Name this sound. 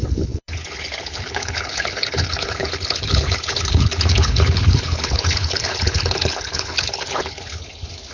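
water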